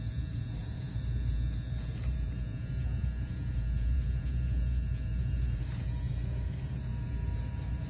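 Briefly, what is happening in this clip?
Handheld permanent-makeup pen (eyebrow tattoo machine) running against the brow, giving a steady low electric buzz.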